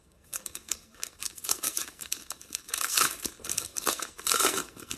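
The foil wrapper of a Mosaic football cello pack being torn open and crinkled by hand: a run of crackling rustles, loudest about three and four and a half seconds in.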